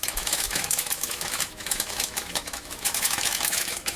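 Metallic foil blind-bag packet crinkling and crackling in the hands as it is torn open and pulled apart, a rapid, dense run of small crackles.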